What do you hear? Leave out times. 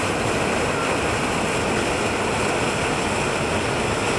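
Small waterfall and the river rapids below it: water rushing over rock in a steady, unbroken wash.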